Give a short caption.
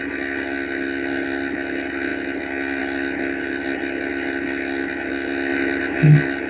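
Steady electrical hum with several fixed pitches.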